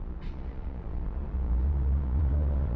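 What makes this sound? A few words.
rumble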